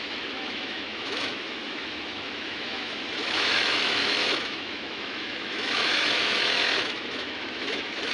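Industrial sewing machine with a roller puller stitching trouser fabric in three short runs of about a second each, starting about three and a half, six and eight seconds in. Steady background noise runs between them.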